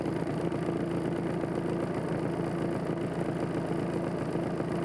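Refrigerant recovery machine running steadily with an even hum, its compressor drawing the refrigerant out of an air-conditioning condenser into a recovery cylinder.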